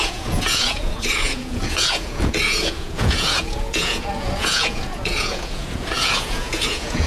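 Steel spoon scraping and stirring dry white granules around an iron kadhai as they roast in ghee, in repeated strokes about one or two a second.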